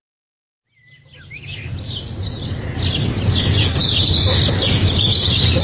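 Many birds chirping over a steady background hiss, fading in about a second in and growing louder.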